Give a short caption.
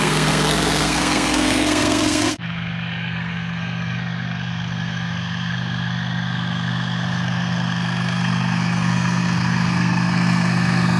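The engine and propeller of an ultralight Caudron G.III replica biplane, running steadily as the aircraft flies past. Its drone sweeps in pitch as the aircraft passes.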